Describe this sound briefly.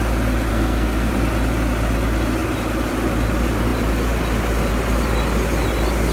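Rice combine harvester with an Isuzu 6BG1 six-cylinder diesel running under load, its unloading auger pouring threshed rice into a truck bed.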